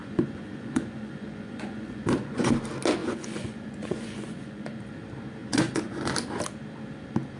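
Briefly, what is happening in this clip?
Scissors cutting open the seals of a cardboard card box: a series of short, irregularly spaced snips and scrapes, with light rustling of the cardboard.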